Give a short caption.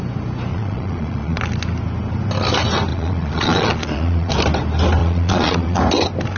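Bricklayer's steel trowel scraping and tapping wet mortar on clay brickwork.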